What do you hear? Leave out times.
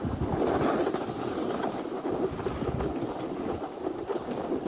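A snowboard sliding and carving down a packed-snow slope.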